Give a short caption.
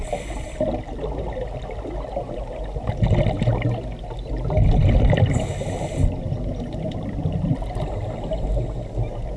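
Scuba diver breathing underwater through a regulator: a hiss on each inhale.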